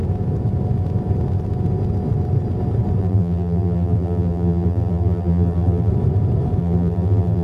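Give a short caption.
Airliner turbofan engines at takeoff power, heard inside the passenger cabin: a steady low rumble with thin, steady whine tones on top.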